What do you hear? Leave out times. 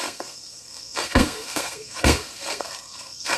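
Roundhouse kicks (mawashi geri) smacking a padded kick target strapped to a tree trunk.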